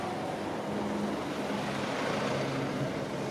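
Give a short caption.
A motor vehicle running close by: a steady engine hum over a haze of road noise.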